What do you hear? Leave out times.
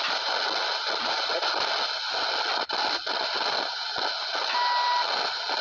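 Static from a small three-band portable radio's speaker, hiss with faint crackle, as the tuning knob is turned between stations.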